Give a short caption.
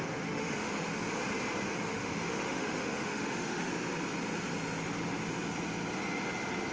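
Diesel engine of a JCB 3DX backhoe loader running steadily under load while the backhoe arm digs, a constant unchanging drone.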